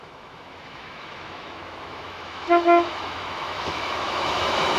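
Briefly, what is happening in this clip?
Class 150 Sprinter two-car diesel multiple unit.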